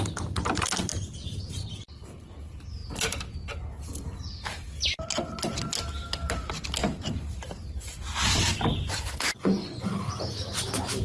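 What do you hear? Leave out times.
Scattered sharp metallic clicks, taps and knocks from parts of an old Makino milling machine being dismantled by hand: table, lead screw and brass nut, worked with a hex key.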